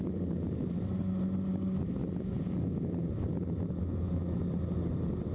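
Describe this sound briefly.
Blade 350 QX quadcopter's brushless motors and propellers, heard from a camera mounted on the quad, running with a steady whine.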